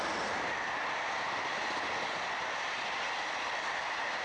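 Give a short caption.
A British Rail diesel locomotive hauling a passenger train past at speed: the engine grows louder as it approaches.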